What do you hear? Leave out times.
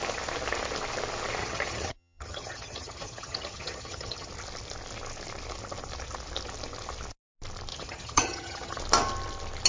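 Fish curry in a thick mustard-and-poppy-seed gravy bubbling and sizzling in a wide pan, a steady hiss broken by three brief dropouts.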